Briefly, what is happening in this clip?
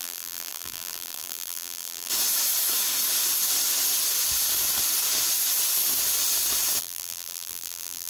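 Oxy-fuel cutting torch cutting steel plate.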